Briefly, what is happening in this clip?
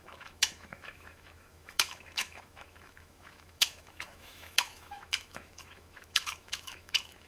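Close-miked eating of buckwheat noodles (makguksu).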